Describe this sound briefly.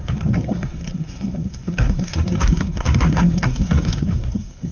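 A crab trap being hauled in and handled on a kayak.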